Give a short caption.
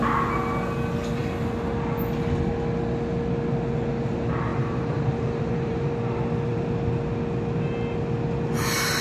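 Running sound inside a Keikyu 600 series train in a subway tunnel: a steady rumble of wheels on rail with a constant low hum, as the train draws into a station.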